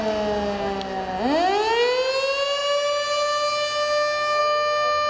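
Federal Signal Model 2 electromechanical fire sirens sounding a test, heard from inside a car: the tone slides down in pitch, then about one and a half seconds in swoops back up and holds a steady high note. Near the end a second siren is faintly heard winding up toward the same pitch.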